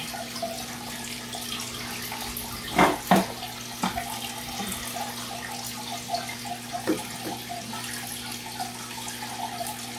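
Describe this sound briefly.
Aquarium filter running: water trickling and bubbling over a steady low electrical hum.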